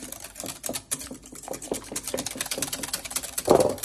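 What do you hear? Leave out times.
Wire balloon whisk beating cake batter by hand in a glass bowl: fast, even clicking of the wires against the glass, broken by a couple of short pauses.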